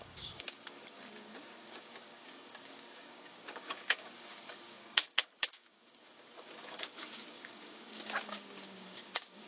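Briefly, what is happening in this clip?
Scattered clicks, taps and knocks of a wooden framing strip and a clamp being handled and fitted into a trailer's wooden wall frame.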